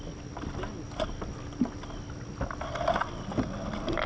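Scattered knocks and clicks of people moving about and handling gear on a small fishing boat, over a faint steady hum. A louder burst of rushing noise comes near the end.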